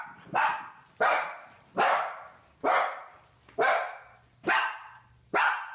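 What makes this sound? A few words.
dog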